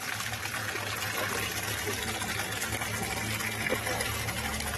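Tap water running steadily into a stainless steel basin while leafy greens are rinsed under it by hand.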